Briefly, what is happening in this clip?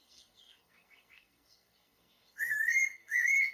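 Fairy pitta calling.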